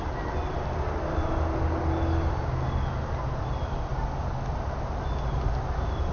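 Outdoor street ambience: a steady low rumble, with a small bird repeating a short, high, slightly falling chirp about every half second to second, pausing briefly past the middle.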